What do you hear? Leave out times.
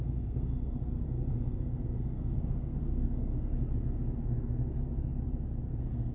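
Vehicle engine idling: a steady low rumble with an even hum.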